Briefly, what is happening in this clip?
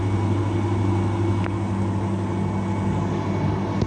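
Rex Pocket front-loading washing machine running a short spin, its motor giving a steady hum and whine as the drum turns a full load that is slightly unbalanced.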